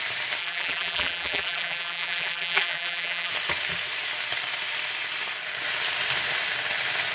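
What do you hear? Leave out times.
Chicken breasts sizzling steadily as they sear in hot olive oil in a frying pan, with now and then a light tap of a utensil turning the pieces.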